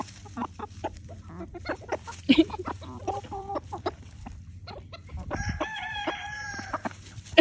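Chickens clucking in short scattered calls, then a rooster crowing once, a long held call starting about five and a half seconds in. A sharp tap near the end.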